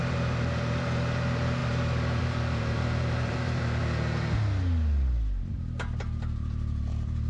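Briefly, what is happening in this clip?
Can-Am Maverick X3's turbocharged three-cylinder engine idling.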